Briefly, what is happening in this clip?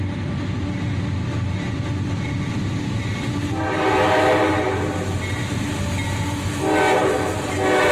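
CSX GE AC44CW diesel locomotives passing with a steady rumble of engines and wheels on the rails.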